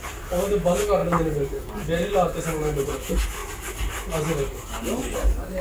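Leather steering-wheel cover rubbing against itself and the rim as it is pulled and worked onto the wheel by hand, with faint voices in the background.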